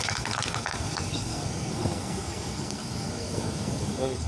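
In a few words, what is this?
applause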